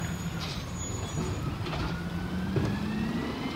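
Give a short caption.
Recycling garbage truck's engine running, its pitch rising and falling as it revs.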